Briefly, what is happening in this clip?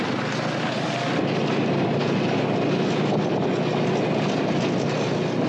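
Snowmobile engine running steadily for most of the stretch.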